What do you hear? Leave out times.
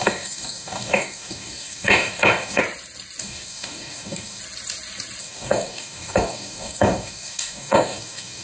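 A chef's knife chopping onion on a wooden cutting board: irregular sharp knocks, some in quick runs of three or four. Under them, the steady sizzle of onions frying in butter and oil in a pan.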